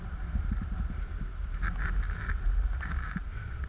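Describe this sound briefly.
Steady wind buffeting the microphone and a rumble of movement along a dirt track behind two running huskies.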